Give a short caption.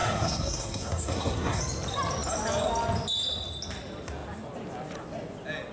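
Basketball being dribbled on a wooden gym floor, with players calling out in the echoing hall.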